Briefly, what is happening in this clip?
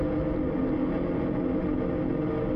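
A steady, unbroken droning hum made of several held low tones.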